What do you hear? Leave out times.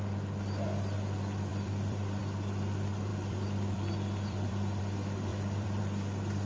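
Sugar syrup boiling steadily in an aluminium kadai, giving a soft, even bubbling hiss over a steady low hum.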